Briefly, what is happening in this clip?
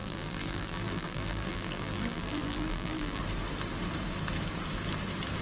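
Pieces of chicken 65, marinated and coated in corn flour and rice powder, sizzling as they are dropped one by one into hot oil in a non-stick wok.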